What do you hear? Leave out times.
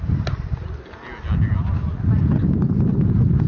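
Scattered voices of players and onlookers calling out and chatting at a baseball field.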